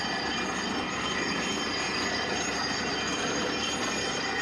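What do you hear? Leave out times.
Truck-mounted borewell drilling rig running steadily while drilling, with a loud rush of compressed air blowing rock dust out of the bore and a high whine over it.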